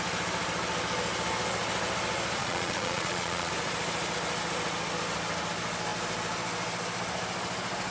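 Horizontal band sawmill running steadily, its 16 HP engine driving the band blade.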